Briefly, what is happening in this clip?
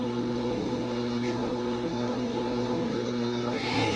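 Industrial overlock machine's motor humming steadily.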